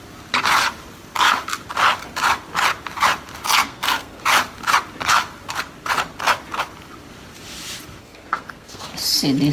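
A hand scraping and sweeping loose potting mix with perlite across a plastic tray: a quick run of short gritty scraping strokes, about three a second, stopping about three-quarters of the way through.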